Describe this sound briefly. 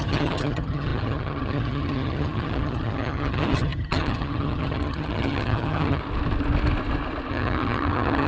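Mountain bike being ridden, with wind buffeting the camera microphone, a steady hum, and scattered clicks and rattles from the bike.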